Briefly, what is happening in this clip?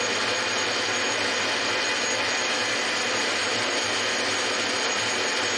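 Metal lathe running, its headstock spinning the four-jaw chuck and shaft: a steady mechanical whine with gear noise.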